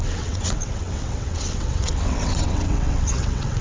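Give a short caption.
Leaves rustling and scattered soft clicks and taps as the phone is pushed in among guava leaves over a bird's nest, with a low steady hum underneath.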